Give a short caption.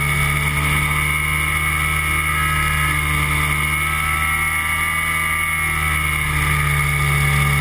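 Engine and propeller of a weight-shift microlight trike running steadily in flight.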